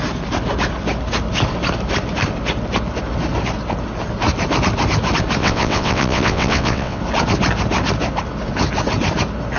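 A pug digging at a couch blanket, its paws rapidly scratching and rubbing the fabric in quick, dense strokes.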